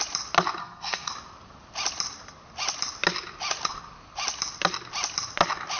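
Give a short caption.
S&T G36C Sportsline airsoft electric gun firing single semi-automatic shots, each a sharp crack from the gearbox and piston.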